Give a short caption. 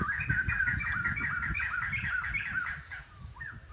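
Birds chirping and calling continuously.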